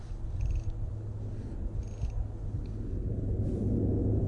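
Wind buffeting the camera microphone, a steady low rumble, with a few short bursts of fast ticking.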